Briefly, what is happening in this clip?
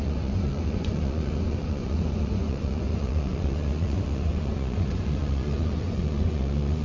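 Mobile crane's diesel engine running steadily with a deep, constant hum as the crane hoists a tall cross.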